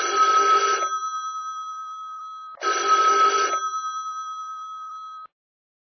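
Telephone bell ringing twice. Each ring is about a second of rapid rattling, with the bell tones lingering and fading after it. The second ring comes nearly three seconds in, and the ringing cuts off suddenly about five and a half seconds in.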